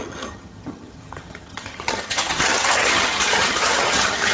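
Crinkling and rustling as dried kelp is handled and taken from its packaging, starting about two seconds in with many fine crackles.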